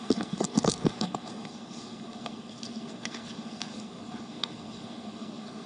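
Close handling noise from fingers rustling through a dog's thick fur right by the phone's microphone: a quick cluster of sharp clicks and rustles about half a second in, then only a faint steady hum.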